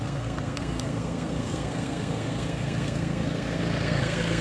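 A motor engine running steadily, a low even hum that grows a little louder near the end.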